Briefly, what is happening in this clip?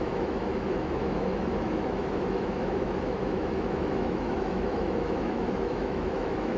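A steady, even rumbling noise with no breaks or separate strokes.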